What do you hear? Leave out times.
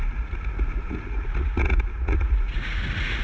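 Airflow rushing over the action camera's microphone in paraglider flight: a steady windy hiss.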